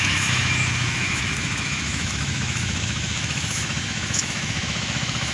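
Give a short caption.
A vehicle engine, likely a passing motorcycle, runs steadily with a low hum.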